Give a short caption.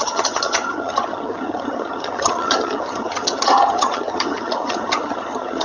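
Typing on a computer keyboard: a quick, irregular run of key clicks, with a few louder keystrokes standing out.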